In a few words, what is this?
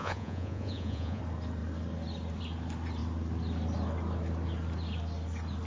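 horse hooves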